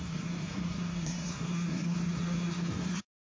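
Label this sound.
ambience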